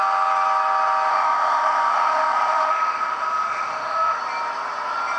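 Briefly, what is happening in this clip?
Model diesel locomotive sound from a TCS WOW sound decoder in an HO-scale EMD SD70ACe, heard through its small onboard speaker.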